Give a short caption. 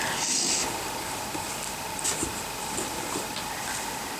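A dog's sniffs and breathy puffs as it nuzzles close.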